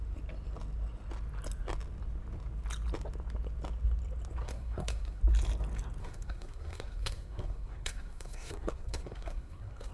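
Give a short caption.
Close-miked eating: biting and chewing with many short, crisp crunches of crispy deep-fried pork belly (lechon kawali), over a steady low hum.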